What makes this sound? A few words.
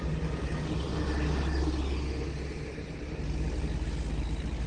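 motor grader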